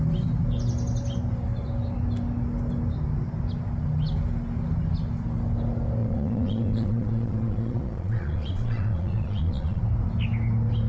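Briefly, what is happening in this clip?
Small birds chirping now and then, short high calls scattered throughout, over a steady low hum.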